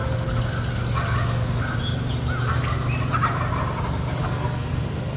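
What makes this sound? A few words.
turkey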